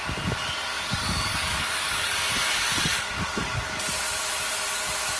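Automatic mattress roll-packing machine running: a steady mechanical hum with scattered low thumps, and a hiss that swells for about two seconds and cuts off about three seconds in.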